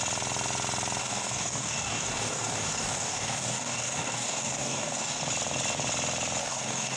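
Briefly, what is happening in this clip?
Yamada 7 HP single-cylinder engine running steadily on its break-in run as a new engine, with its speed shifting slightly a few times.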